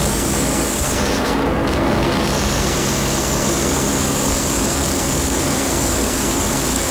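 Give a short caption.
The four Rolls-Royce Merlin V12 engines and propellers of Lancaster bomber PA474 running steadily on final approach to land, heard from inside the aircraft's nose over a constant rush of airflow.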